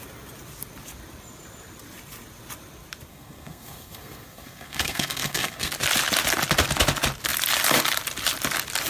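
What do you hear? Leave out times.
Plastic packaging crinkling and rustling as a clear plastic mailer bag is opened and plastic-wrapped items are taken out.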